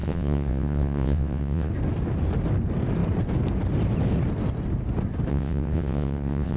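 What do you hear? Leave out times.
Wind buffeting a handheld camera's microphone: a loud, steady low rumble.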